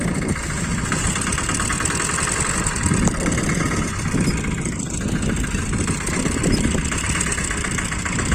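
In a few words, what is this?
tractor engine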